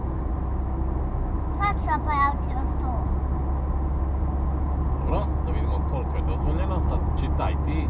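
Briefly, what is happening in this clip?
Steady low drone of a car's engine and tyres at motorway speed, heard inside the cabin, with a few short high-pitched voice sounds now and then.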